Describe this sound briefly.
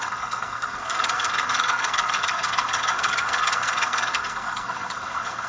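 ESU LokSound sound decoder playing a diesel switcher's engine sound through a tiny 8 mm x 12 mm speaker in an N-scale Atlas VO1000 locomotive as it moves slowly. The engine runs steadily and sounds thin, with hardly any bass.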